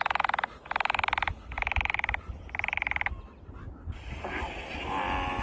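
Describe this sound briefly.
Frogs calling: a steady trilling chorus.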